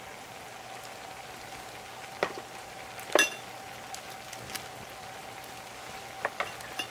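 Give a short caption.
A pot of noodles boiling over a wood fire, giving a steady hiss.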